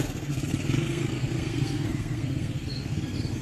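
A motorcycle engine running steadily, a loud low drone with a rapid even pulse.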